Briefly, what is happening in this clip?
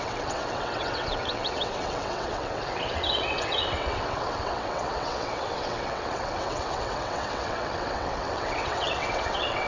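Insects chirring in autumn woods: a steady high drone.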